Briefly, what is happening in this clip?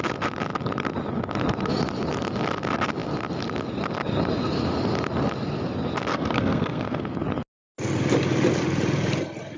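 Motorcycle riding: the engine running under a heavy rush of wind on the microphone.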